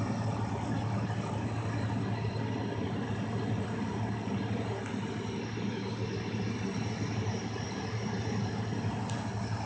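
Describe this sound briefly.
The refrigeration deck of a Crane National Vendors Focus 32 snack vending machine running.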